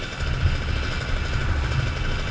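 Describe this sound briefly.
Dirt bike engine idling, faint and muffled, under a low uneven rumble.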